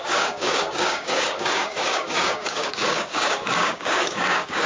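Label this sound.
crosscut saw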